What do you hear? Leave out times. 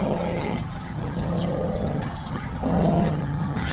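Two Rottweilers play-growling as they wrestle.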